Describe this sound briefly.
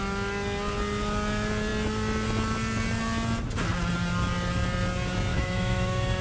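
Mazda Miata race car's four-cylinder engine heard from inside the cockpit under hard acceleration.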